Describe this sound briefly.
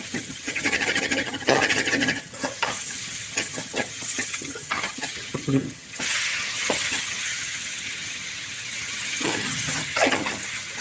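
Chopped onions frying in oil in an aluminium kadai, sizzling steadily, while a metal spoon stirs and scrapes against the pan.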